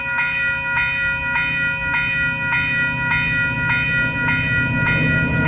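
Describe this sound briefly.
Container wagons of a freight train rolling past with a steady rumble and regular wheel clicks, fading away as the last wagon passes.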